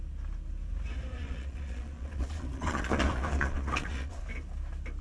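Jeep Grand Cherokee's engine working under load as it crawls up a steep rock ledge, over a steady low rumble. Scattered clunks and scrapes of tires and underbody on rock are loudest about two and a half to three and a half seconds in.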